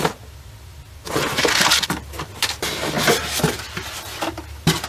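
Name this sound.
packaging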